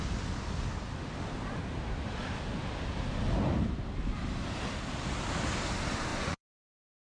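Pacific surf surging and churning through a narrow rocky chasm, a steady rush of water. About three and a half seconds in it grows louder as a wave forces a jet of spray up through the spouting horn. The sound cuts off abruptly to silence about a second before the end.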